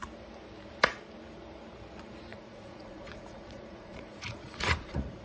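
Handling noise: scattered clicks and knocks, one sharp click about half a second in and a few louder thumps near the end, over a steady low hum.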